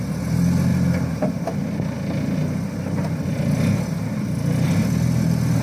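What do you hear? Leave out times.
Volkswagen T3 Syncro four-wheel-drive van's engine running at low revs as it crawls over deep ruts, with scattered knocks and clicks along the way.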